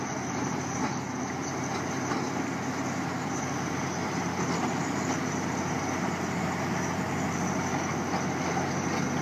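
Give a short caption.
Shantui SD32D crawler bulldozer running steadily as it pushes rock, its diesel engine under load.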